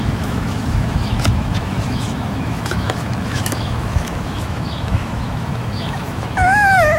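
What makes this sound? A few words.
puppy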